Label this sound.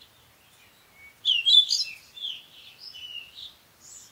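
songbird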